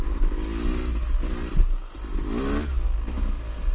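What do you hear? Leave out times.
Dirt bike engine revving up and down over and over as it is ridden along a bumpy trail, with occasional knocks and rattles from the bike hitting bumps.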